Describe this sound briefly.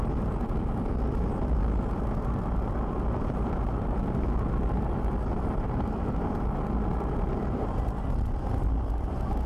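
Car driving at motorway speed, heard from inside the cabin: steady tyre, road and engine noise.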